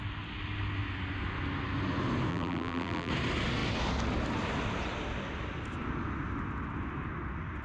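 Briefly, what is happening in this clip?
A passing vehicle.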